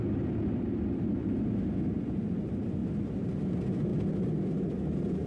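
Car wash air-dryer blowers running loud and steady, heard from inside the car's cabin, like being in a tornado.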